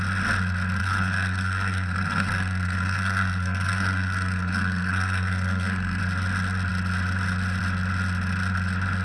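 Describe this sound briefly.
Stock Zenoah 26PUM single-cylinder two-stroke petrol engine on an RC race boat, heard from on board.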